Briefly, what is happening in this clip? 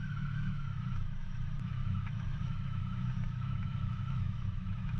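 Triumph Sprint ST 1050's three-cylinder engine running under way, heard from the rider's seat.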